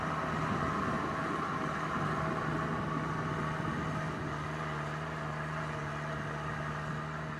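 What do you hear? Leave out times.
Kubota M6040SU tractor's diesel engine running steadily under working load in wet mud.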